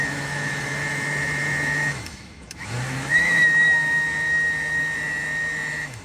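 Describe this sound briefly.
Electric mixer grinder blending aloe vera, run in three spells.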